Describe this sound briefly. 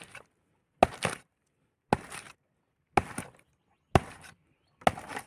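Machete chopping into a section of palm trunk.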